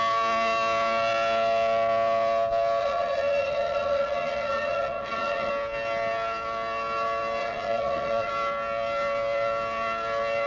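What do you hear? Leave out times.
Federal Signal 500AT civil defense siren winding up from a start.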